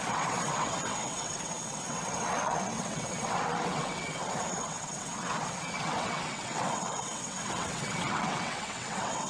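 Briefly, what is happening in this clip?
Military transport helicopter's rotors and turbine engines running loudly, swelling and fading as it lifts off and manoeuvres low.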